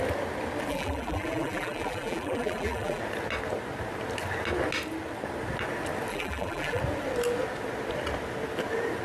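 Eating sounds: a handful of sharp, scattered clicks and taps as metal chopsticks work noodles in a frying pan, over a steady low hum.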